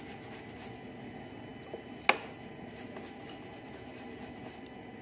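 A brush scrubbing a mobile phone circuit board, a faint scratchy rubbing, with one sharp tick about two and a half seconds in.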